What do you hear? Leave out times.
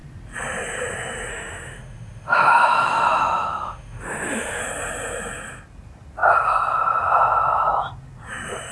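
A woman breathing audibly through a held Pilates chest lift: slow, even breaths that alternate louder and softer.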